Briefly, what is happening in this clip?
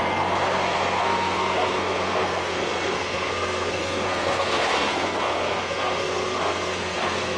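Long-reach demolition excavator's diesel engine running steadily while brick masonry is pulled down.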